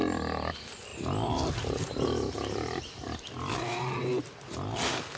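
Wild boars grunting, a series of rough calls with short pauses between them.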